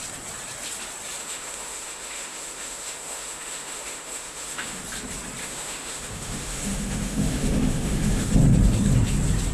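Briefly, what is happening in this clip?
Steady rain.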